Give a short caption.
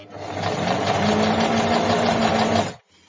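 Brother household sewing machine running a zigzag stitch through folded fabric in two bursts of fast, even stitching.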